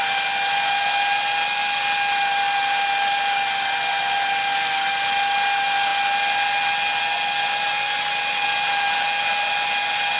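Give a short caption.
Pneumatic air motor driving the rotating head of a split-frame pipe cutting and beveling machine while the tool bit feeds in toward the pipe: a steady whine over a strong hiss.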